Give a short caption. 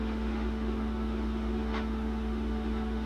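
Steady mechanical hum of a home-movie film projector's motor and fan running.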